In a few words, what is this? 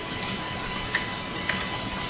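computer mouse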